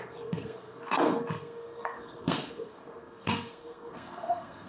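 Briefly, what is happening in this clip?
Scattered sharp knocks and clicks.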